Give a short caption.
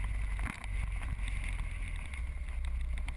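Riding noise of a motorcycle at cruising speed, recorded by a camera on the moving bike: a steady, loud rumble of wind on the microphone mixed with the engine running, with a few brief clicks.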